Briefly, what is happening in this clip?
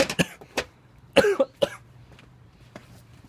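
A man coughing in three bouts.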